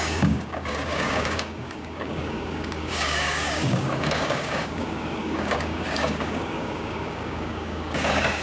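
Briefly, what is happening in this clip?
Forestry harvester at work: a LogMax 6000B harvester head's hydraulic saw, fitted with a JPS R5500 and 3/4-inch chain conversion kit, bucking logs in a series of short cutting bursts over the steady drone of the machine's diesel engine.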